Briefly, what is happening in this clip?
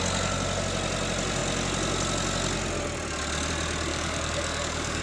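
Massey Ferguson 375 tractor's diesel engine running steadily with an even low rumble.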